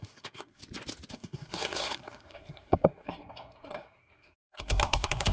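Dry dog kibble rattling and rustling as it is scooped and poured into a dog bowl, followed by scattered crunches and clicks as an English setter starts eating. A quick run of loud clicks comes near the end.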